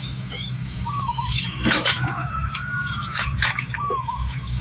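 Steady high-pitched drone of insects with scattered short bird chirps. A few light clicks from a hand tool worked against the pipe fitting, the sharpest about two seconds in.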